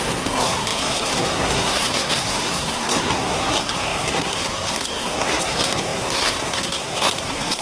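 Busy street-market background noise: a steady hubbub dotted with frequent, irregular sharp crackles and clicks.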